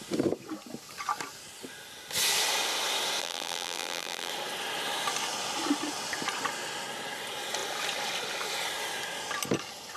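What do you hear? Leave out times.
Water poured into a large metal pot of sautéed vegetables.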